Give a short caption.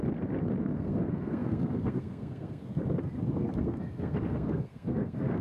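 Wind buffeting the microphone.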